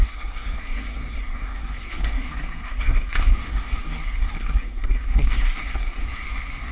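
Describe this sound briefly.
Bike riding down a snowy, leaf-covered forest trail, recorded on a GoPro Hero HD in its housing: a steady rumble of tyres and wind on the camera, with scattered knocks and rattles over bumps.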